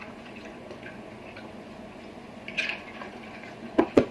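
Drinking from glass mugs of beer and water: faint sipping, swallowing and liquid sounds. Near the end come three short, loud throaty sounds in quick succession.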